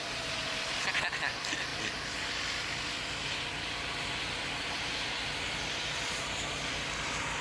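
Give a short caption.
Combine harvester engine running steadily.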